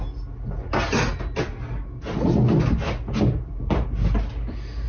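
A string of light knocks and clatters, about a dozen unevenly spaced, from tools and small wiring parts being picked up and put down on a workbench.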